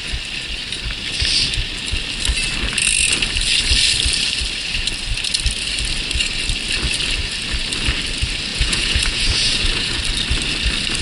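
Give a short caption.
Scott Scale 960 mountain bike ridden over a rutted dirt track: tyres rolling on sandy soil, with the bike rattling and knocking over the bumps.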